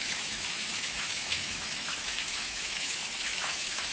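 Heavy rain falling steadily on a street and roofs: an even hiss with a few scattered drips ticking through it.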